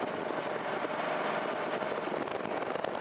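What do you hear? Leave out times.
Small boat's engine running steadily while the boat travels through the water.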